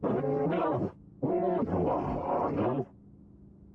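Vocal calls of an alien creature: two drawn-out calls with wavering pitch, the second about twice as long as the first, over a steady low hum.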